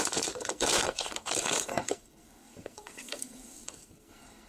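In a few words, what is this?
plastic bag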